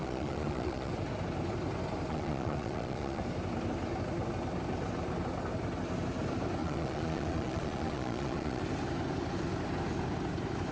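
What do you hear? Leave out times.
Tractor-driven Casotti airblast orchard sprayer with an oscillating spray head running steadily, its engine, fan and pump blowing spray.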